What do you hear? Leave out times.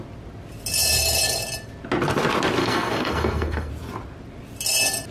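Houseplants being repotted by hand: terracotta pots clinking against a metal tub, with rustling and scraping of potting soil.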